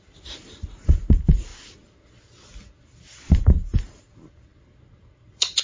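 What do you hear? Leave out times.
Pit bull puppy sniffing close to the microphone in several short bursts.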